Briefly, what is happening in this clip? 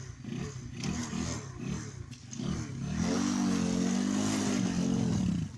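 Homemade two-wheel-drive motorcycle's engine revved hard under heavy load while bogged in deep mud and water.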